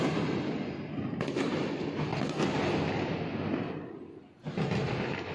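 Fireworks going off all around: a dense, continuous din of bangs and crackling as aerial shells burst overhead. A few sharp cracks stand out in the first half, and there is a brief lull about four seconds in before it picks up again.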